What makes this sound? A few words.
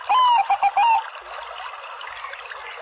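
zebra dove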